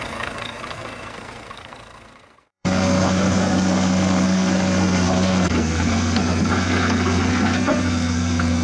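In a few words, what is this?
engine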